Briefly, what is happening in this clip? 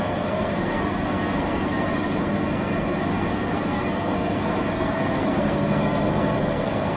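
Mercedes-Benz Citaro G articulated city bus's Daimler OM 457 hLA inline six-cylinder diesel engine running continuously.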